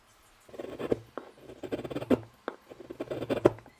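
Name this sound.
chisel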